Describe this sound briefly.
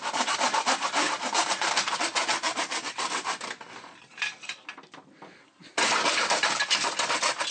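Hand saw sawing back and forth through the plastic housing of a doorbell chime in rapid rasping strokes, making slow progress.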